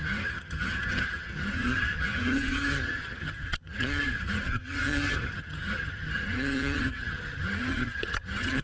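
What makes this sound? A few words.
snowmobile engine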